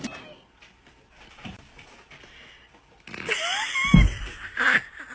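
A cat bursts out of a plastic storage tote, giving a heavy thud and a clatter of the plastic lid at about three and a half seconds in. A brief high gliding cry comes just before the thud, and a short call follows near the end.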